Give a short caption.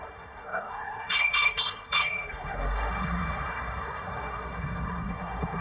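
A fishing boat's engine runs steadily with a low, even hum, heard from on board over sea noise.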